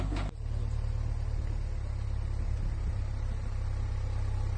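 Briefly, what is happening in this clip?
Diesel engine of a JCB backhoe loader running steadily at idle, a low rumble.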